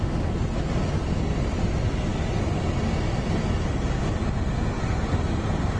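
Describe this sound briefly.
Helicopter in flight, heard from inside the cabin: a loud, steady din of engine and rotor noise.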